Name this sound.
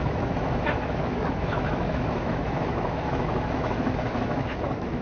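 rumble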